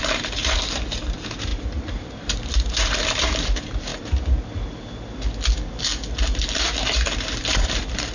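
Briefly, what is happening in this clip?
Shiny foil wrapper of a Contenders basketball card pack crinkling and tearing as it is pulled open by hand, in irregular bursts with soft knocks of handling between.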